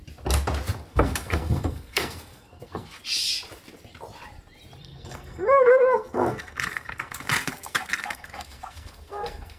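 A young German Shepherd-type dog barking in a quick run of high yelps about five seconds in, set off by its ball stuck under a car. Scattered knocks and clatter come before and after.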